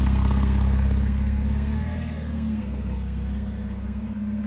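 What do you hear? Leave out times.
Propane-fuelled forklift engine running hard while its forks lift a load.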